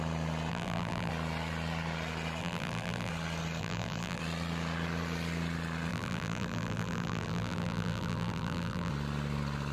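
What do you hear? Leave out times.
Diesel tractor engine working hard under load while dragging a heavy harrow through sand.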